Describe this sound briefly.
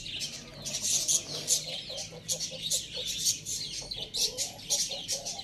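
Chickens clucking low, mixed with a dense stream of short, high-pitched chirps.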